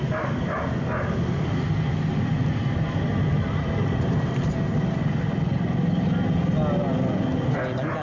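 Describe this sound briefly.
Steady roadside street noise: a constant low rumble of passing traffic.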